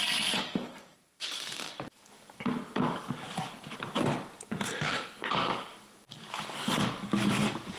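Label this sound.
cordless drill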